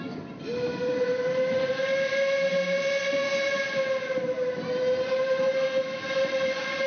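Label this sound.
steam whistle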